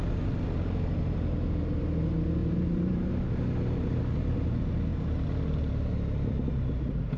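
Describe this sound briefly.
BMW R1250GS boxer-twin engine running through an SC-Project SC1-R GT exhaust while riding. The pitch climbs and drops back several times as the bike accelerates and shifts through the gears.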